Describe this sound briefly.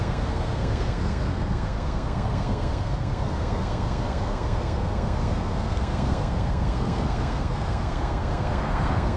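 Car driving on a winding mountain highway: steady low road rumble and wind rush.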